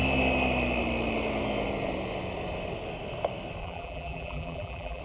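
Align T-Rex 550 electric RC helicopter's motor and rotor spooling down after landing: a whine and rotor hum that fall in pitch and fade away over the first couple of seconds. A single sharp click comes about three and a half seconds in.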